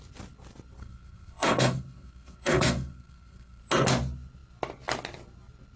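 Pneumatic staple gun firing three times into a wooden door frame, a little over a second apart, each shot a sharp double crack as staples drive a Velcro strip into the wood. A couple of fainter clicks follow near the end.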